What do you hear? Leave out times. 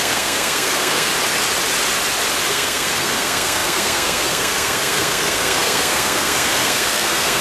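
Steady rain falling, an even hiss with no single drops or thunderclaps standing out.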